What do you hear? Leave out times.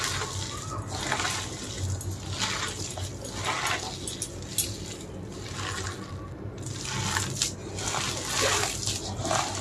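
A bare hand squeezing and kneading a stiff mix of chopped spinach, onion and gram flour, made without water, in a plastic bowl: soft, irregular squelching and rustling.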